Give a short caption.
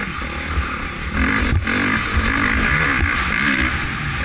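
Motocross bike engine heard from a helmet-mounted camera, revving up and down as it is ridden.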